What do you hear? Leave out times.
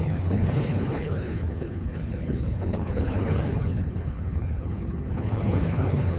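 Double-stack container freight train passing at close range.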